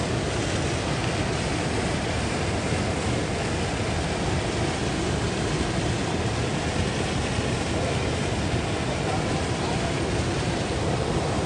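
Steady rush of falling and flowing river water at a waterfall: one even noise that does not change.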